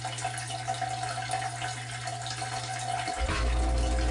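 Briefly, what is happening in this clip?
KitchenAid KDTM604 dishwasher filling with water, a steady hiss of running water over a low valve hum.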